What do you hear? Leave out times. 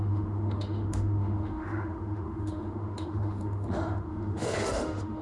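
Eating sounds: soft chewing and mouth noises with fingers mixing rice on a metal plate, over a steady low hum.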